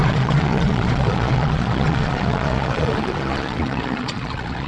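Water swishing and lapping along a kayak hull as it moves across a calm lake, with a steady low hum that stops about three seconds in.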